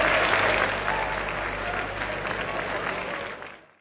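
Audience applauding: many hands clapping in a dense, even patter that fades out near the end.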